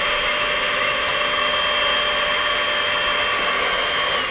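Hair dryer running steadily, blowing hot air onto 3D-printed plastic strands to soften them for shaping. It is switched off near the end, its whine falling in pitch as the motor spins down.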